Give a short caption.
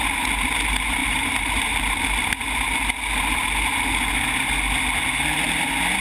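Sprintcar V8 engine heard through an onboard cockpit camera.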